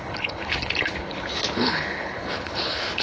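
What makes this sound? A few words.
water splashing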